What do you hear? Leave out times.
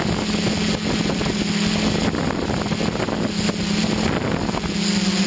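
DJI F550 hexacopter's six brushless motors and propellers humming steadily in flight.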